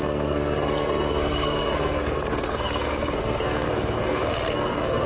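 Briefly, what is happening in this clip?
PZL-Świdnik W-3A Sokół twin-turbine helicopter in flight, its rotor and engines running steadily.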